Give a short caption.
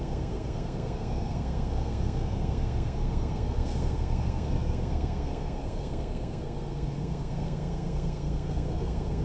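Steady engine drone and road rumble inside the cab of a truck cruising at highway speed.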